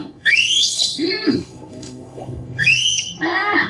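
Baby monkey giving two high-pitched, whistle-like squealing calls, each rising then falling over about a second, one near the start and one about three seconds in.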